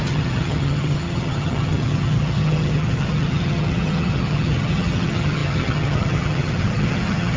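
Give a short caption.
City street traffic.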